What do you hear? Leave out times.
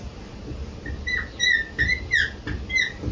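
Dry-erase marker squeaking on a whiteboard as letters are written.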